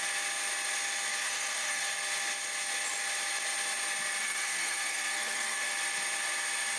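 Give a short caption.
Manual lathe running while a parting tool cuts into the spinning bar stock to part off small nuts: a steady machine whine made of several steady tones over a cutting hiss.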